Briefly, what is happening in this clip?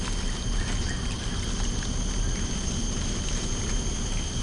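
A steady ambient bed: low rumbling noise under several steady high-pitched tones, with scattered faint clicks.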